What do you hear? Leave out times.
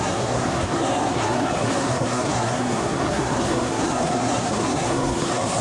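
Diesel locomotive running at speed, heard from beside its cab: a steady, loud mix of engine noise and wheels on the rails.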